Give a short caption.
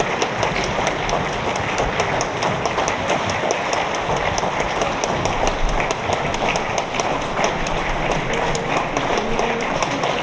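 Audience applauding steadily in a concert hall.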